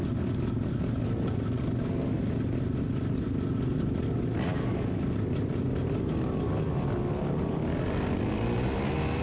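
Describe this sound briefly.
A 450cc Outlaw kart's single-cylinder four-stroke engine heard on board under racing load.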